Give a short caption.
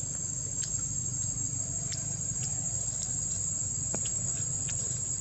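Steady high-pitched drone of insects, with a low steady rumble underneath and scattered faint clicks.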